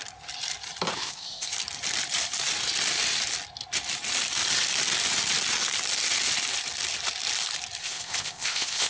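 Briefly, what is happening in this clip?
Thin plastic bags crinkling and rustling as hands handle them, in irregular bursts.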